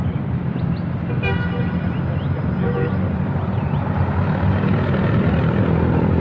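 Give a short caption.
City street traffic.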